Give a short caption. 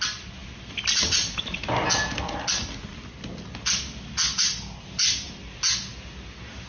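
Budgerigars chirping and squawking as they squabble over broccoli.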